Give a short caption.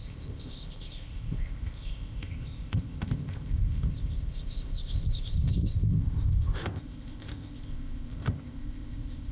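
Bass boat's electric trolling motor humming steadily, cutting out and coming back several times, with small birds chirping in repeated short trills.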